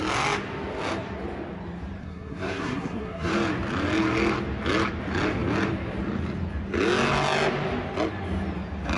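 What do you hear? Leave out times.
Whiplash monster truck's supercharged V8 engine revving hard in repeated bursts, its pitch rising and falling as it drives and jumps through a freestyle run.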